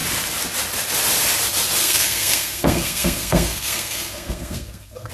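Thin plastic bag rustling and crinkling as it is unwrapped from a plastic tub, with two sharp knocks about two and a half seconds in.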